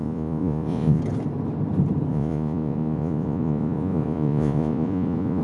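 Medium-size route bus driving along, its engine and road noise running steadily as heard from inside the passenger cabin, with a few short knocks along the way.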